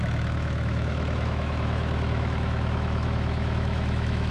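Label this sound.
tractor engine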